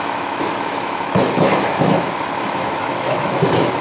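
Garbage truck's diesel engine idling steadily, with several loud knocks and clanks from about one and a half seconds in and again near the end.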